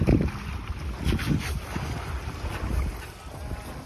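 Wind buffeting the microphone, with water splashing as wading boots step through the shallows while a seine net is dragged ashore.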